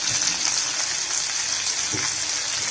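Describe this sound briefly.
Chicken tikka skewers sizzling in butter in a non-stick pan, a steady frying hiss with a few sharp spits and pops.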